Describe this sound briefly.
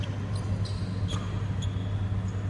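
Badminton doubles rally: a run of sharp racket strikes on the shuttlecock.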